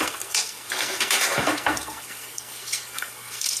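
Sliced garlic sizzling in hot oil in a nonstick skillet, with irregular crackles and pops and a few louder knocks near the middle.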